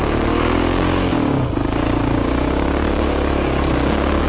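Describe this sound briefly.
Yamaha Raptor 700 quad's single-cylinder engine, loud and close from the rider's helmet, revving up and down again and again as it is ridden off-road.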